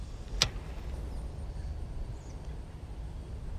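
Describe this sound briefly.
Spinning rod and reel being cast and worked.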